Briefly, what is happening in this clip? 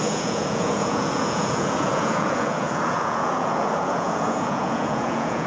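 Jet airliner engines running loud and close, a heavy steady rush of noise.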